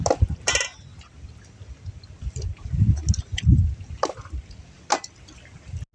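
Wet eating noises, sucking and smacking at a cooked fish head, with a few sharp clicks.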